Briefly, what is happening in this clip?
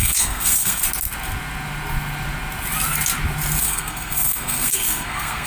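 Retractable steel tape measure being pulled out and handled along a wooden frame: scattered sharp metallic clicks and light rattles.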